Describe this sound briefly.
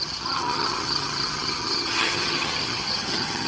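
Steady, high-pitched chorus of insects such as crickets or cicadas, shrilling in a rapid pulse, over a low background rumble.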